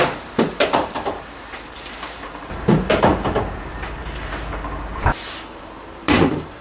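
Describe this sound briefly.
Kitchen handling around a stainless steel pot.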